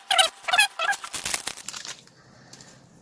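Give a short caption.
Foil booster-pack wrapper being torn and crinkled open.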